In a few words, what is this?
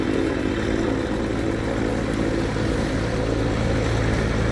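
airplane engine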